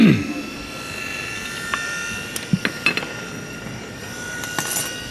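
Food processor motor running with a faint steady whine, mixing pasta dough after a little water has been added to make it less sandy, with a few light clicks. A short, louder sound with a falling pitch comes right at the start.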